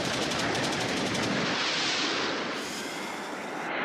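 Rapid automatic gunfire, about ten shots a second, cutting in suddenly, then a loud rushing noise that swells about two seconds in and eases off: battle sound.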